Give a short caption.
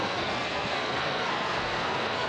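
Steady rush of wind noise on an action camera's microphone on a motorcycle moving at road speed. The hiss stays even and unbroken throughout and masks the engine.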